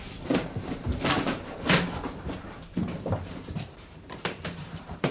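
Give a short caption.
Cardboard boxes being opened and handled: flaps pulled back and cardboard rustling and scraping, with irregular knocks.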